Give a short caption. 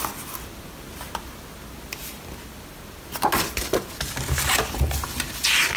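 Magazine pages being handled and turned, paper rustling and crinkling.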